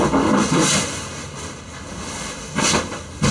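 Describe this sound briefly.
A small knife scraping the blackened skin off roasted garlic cloves on a wooden cutting board, in several short scrapes.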